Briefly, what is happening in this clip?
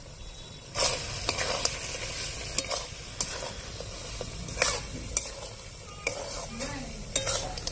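Duck meat and spices frying and sizzling in oil in a large metal wok, stirred with a metal spatula that scrapes and clinks against the pan at irregular intervals, about a dozen strokes.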